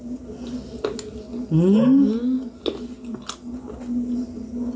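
Mealtime sounds: a metal spoon clicking against a plastic plate a few times, with a short rising voiced sound about two seconds in. A steady low hum runs underneath.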